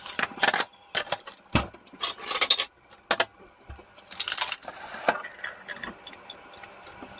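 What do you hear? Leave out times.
Dishes and fruit bowls handled on a kitchen counter.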